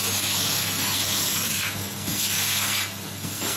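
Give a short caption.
Henry cylinder vacuum cleaner running with a steady motor hum, its suction hiss surging and fading irregularly as the nozzle is worked over the floor.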